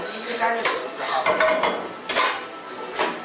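Metal kitchenware clattering and clinking: a run of sharp knocks and clinks, some ringing briefly, over steady kitchen background noise.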